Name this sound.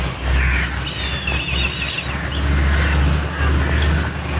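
bird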